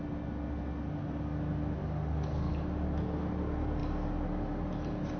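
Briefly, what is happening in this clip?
Room tone: a steady hum holding one constant tone.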